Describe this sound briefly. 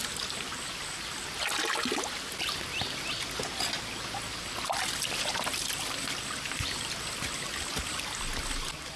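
Shallow stream water trickling.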